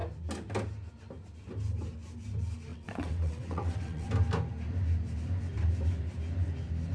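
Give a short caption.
Apples being lifted out of a refrigerator vegetable drawer and put into a plastic basket: rubbing and scraping of fruit and hands on plastic, with about ten sharp knocks of apples against the plastic basket and drawer, over a low hum.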